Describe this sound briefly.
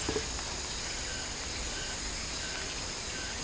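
Steady high-pitched chorus of chirping insects.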